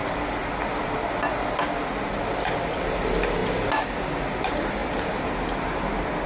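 Wooden spoon knocking and scraping against a ceramic serving bowl as curry is spooned out onto a plate of rice: a handful of sharp clinks, the loudest a little past halfway.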